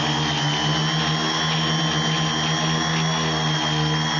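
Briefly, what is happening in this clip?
Quadcopter's electric motors and propellers running in flight, picked up by a camera mounted on the craft: a loud, steady buzz with a high whine that wavers slightly in pitch a few times as the throttle changes.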